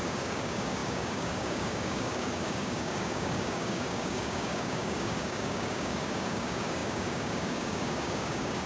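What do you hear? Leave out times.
Swift rocky stream rushing over boulders and through small cascades, a steady, unchanging rush of water.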